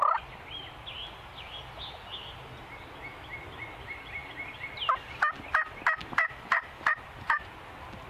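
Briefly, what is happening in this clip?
Wild turkeys calling.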